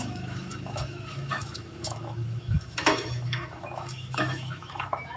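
A metal ladle scraping and clinking in a double-sided frying pan as freshly popped popcorn is scooped out, giving irregular light clicks and rustles with one louder knock about two and a half seconds in. A low steady hum runs underneath.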